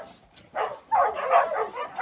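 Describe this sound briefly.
A pack of dogs barking and yipping in quick, overlapping succession.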